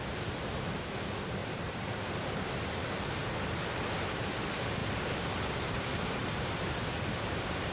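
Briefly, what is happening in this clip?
Big storm waves on Lake Superior breaking continuously, a dense, steady wash of surf that swells slightly now and then.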